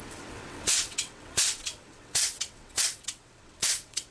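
Bronco 44 die-cast metal cap pistol firing paper roll caps: five sharp pops in a row, about one every 0.7 s, with fainter clicks of the hammer and turning cylinder between shots.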